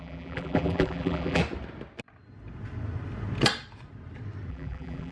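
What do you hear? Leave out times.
Kitchen knife cutting through an onion and tapping on a chopping board: scattered sharp clicks and taps.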